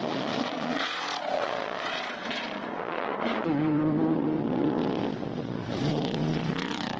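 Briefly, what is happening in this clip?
Off-road race truck heard from inside the cab at speed: the engine revving up and down under a heavy roar of wind, tyre and chassis noise.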